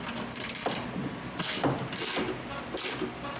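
Hand ratchet wrench clicking in short bursts as it is swung back and forth, tightening the engine mount bolts on a Mercruiser 3.0 sterndrive engine.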